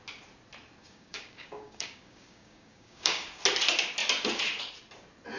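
A Rhodesian ridgeback's claws tapping on a wooden parquet floor, a few scattered taps at first, then a loud burst of skittering and scrabbling about halfway through as the dog lunges and spins away, and one shorter scrabble near the end.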